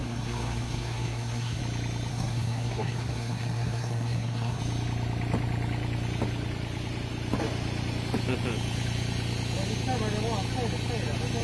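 An engine running at a steady idle, a low even drone, with a few sharp metallic knocks from the track work about halfway through.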